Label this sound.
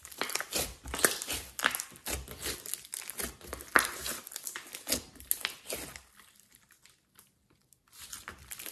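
slime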